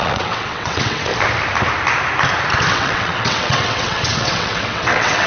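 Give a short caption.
Volleyballs being hit and bouncing on a hard indoor court.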